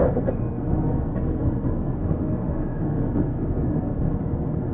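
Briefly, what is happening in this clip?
Onboard running sound of a Yui Rail 1000-series monorail car with Hitachi IGBT VVVF inverter control: steady rolling noise of its rubber tyres on the guideway.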